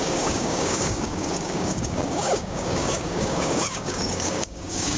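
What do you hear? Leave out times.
Fabric gear bags being rummaged through and pulled about in a police SUV's cargo area: a steady rustling with short scrapes, as the bags rub close to the body-worn microphone.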